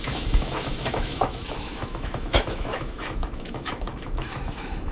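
Fork beating a wet flour-and-egg batter in a glass bowl: a quick patter of light clicks as the fork strikes the bowl, with one sharper clink about two and a half seconds in. The beating grows softer and sparser in the second half.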